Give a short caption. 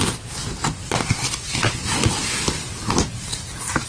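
Photocards being handled and set down on a bedspread: a scattering of faint, short clicks and taps as the cards are picked up, slid and laid down.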